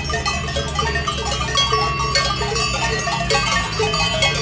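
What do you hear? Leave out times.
Many cowbells clanking unevenly as a herd of cattle walks along the road, over a steady low hum.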